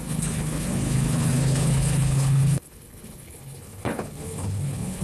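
Wooden rolling pin rolling out wheat-flour dough on a wooden board: a steady low rumble that grows louder and stops abruptly about two and a half seconds in, followed by a single sharp knock of wood on wood.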